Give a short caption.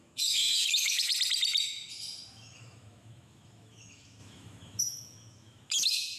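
Fischer's lovebird calling: several short, shrill chirp bursts.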